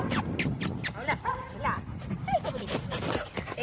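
A pack of dogs playing together, giving scattered short barks and brief whines that rise and fall in pitch.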